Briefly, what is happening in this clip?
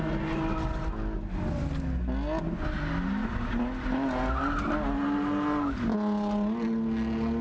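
Toyota Tacoma's stock 2RZ four-cylinder engine, heard from inside the cab, revving hard and dropping back again and again as the truck drifts, with tyres skidding and squealing.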